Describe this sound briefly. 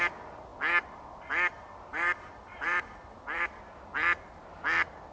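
A live decoy hen duck quacking in a long, steady run of about sixteen loud quacks.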